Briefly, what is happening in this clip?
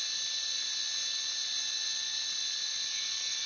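A few metal clinks and knocks as the setup is handled.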